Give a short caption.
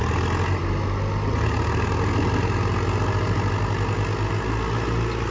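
Diesel engines of a Swaraj 855 and a New Holland tractor at full throttle, straining under heavy load as the two tractors pull against each other in a tug-of-war.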